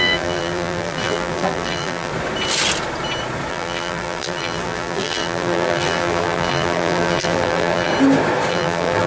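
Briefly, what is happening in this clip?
Steady engine and road noise of a moving vehicle, heard from inside the cab, with scattered clicks and rattles.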